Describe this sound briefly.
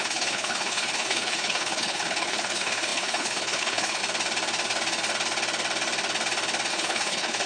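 8mm film projector running with a steady mechanical whir.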